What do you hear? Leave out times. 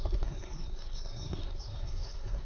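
Small songbirds chirping and singing, over a steady low rumble and scattered sharp clicks and knocks from a bicycle ridden along a paved lane.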